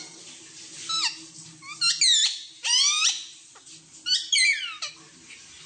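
Pet parrot giving a run of loud, harsh calls, about five, most sweeping sharply downward in pitch, with a longer cluster near the middle and another near the end.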